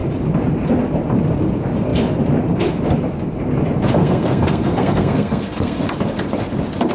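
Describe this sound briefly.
Heavy hail pelting down, heard through a window: a dense, steady clatter of countless hailstone impacts.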